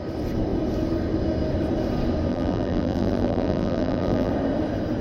Soundscapes > Urban
Tampere tram recording